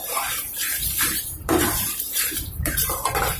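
Spatula scraping and stirring thick masala around a kadai, with irregular scrapes over a steady sizzle as the spice paste fries down on full flame.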